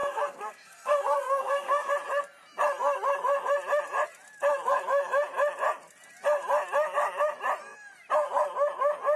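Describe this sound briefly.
A dog barking nonstop at a leopard in rapid volleys.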